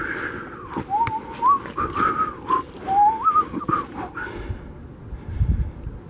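A person whistling a short run of wavering, sliding notes, with a few sharp clicks in between; the whistling stops after about four seconds.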